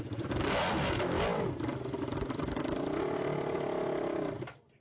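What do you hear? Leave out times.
Ducati Desmosedici MotoGP V4 engine started on a rear-wheel roller starter: a long steady low drone from the starter rig spinning the rear tyre.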